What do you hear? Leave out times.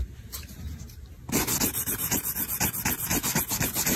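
Hand nail file rasping back and forth over a gel-coated fingernail, filing the hard gel off.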